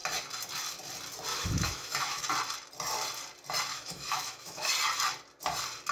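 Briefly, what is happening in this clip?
Spoon stirring coffee beans in a non-stick frying pan: a continuous, uneven rattle of beans and spoon scraping against the pan. The beans are kept moving so they roast evenly as they turn light brown.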